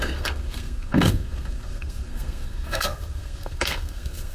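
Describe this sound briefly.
Steady electrical hum from the energized heat pump air handler, under irregular clicks, knocks and clatter of gloved hands handling meter leads and wiring.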